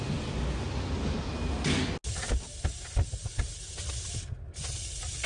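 Handling rumble and a single knock, then a few light clicks and taps of hands on brass pipe fittings. Near the end, water spurts out of the draining hot-water line with a short hiss.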